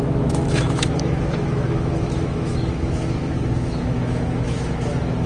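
A steady low engine hum with constant pitch, from a motor running at idle. There are a few faint knocks about half a second in.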